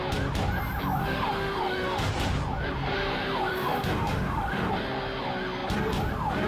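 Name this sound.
siren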